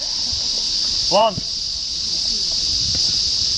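Insects calling in a steady, high-pitched, unbroken drone.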